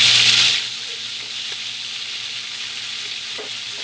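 Chicken breasts and garlic sizzling in a hot stainless pot on a gas range. The sizzle fades out under a second in and starts to come back near the end. In between are a steady low hum and a couple of faint metal clinks.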